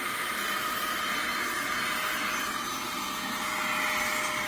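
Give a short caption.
Opolar cordless electric air duster running in blower mode through its narrow nozzle.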